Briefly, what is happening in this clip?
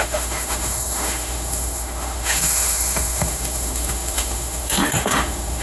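Metal spatula scraping and clacking on a flat griddle while pancakes are flipped: scattered sharp taps.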